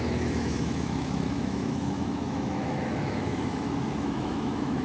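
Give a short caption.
Busy road traffic: passing vehicles' engines and tyres as a steady rumble.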